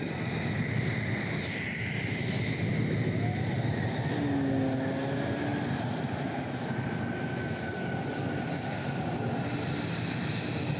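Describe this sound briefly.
F-35A's Pratt & Whitney F135 turbofan running as the jet taxis: a steady loud whine over a dense low rumble.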